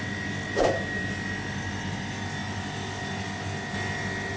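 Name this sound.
mechanical hum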